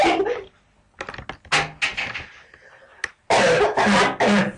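Clear plastic shower curtain rustling and curtain rings clicking against a curved metal shower rod as the curtain is hooked on, with one sharp click a little after three seconds. A loud wordless vocal outburst comes near the end.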